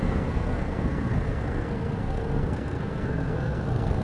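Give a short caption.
Cruiser motorcycle engine running steadily while riding, heard from the rider's seat.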